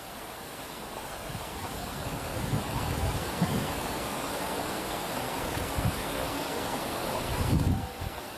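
Wind buffeting the microphone in low thumps over a steady rushing hiss that slowly grows louder.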